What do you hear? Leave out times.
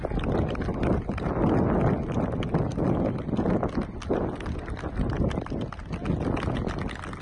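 Clapping from a group of people, with voices and wind buffeting the microphone.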